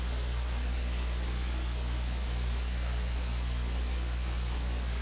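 Steady hiss with a low, even hum underneath, unchanging in level, like static or recording noise.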